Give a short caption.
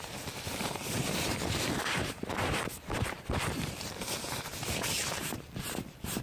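Gloved hands rubbing and tapping close to the microphone.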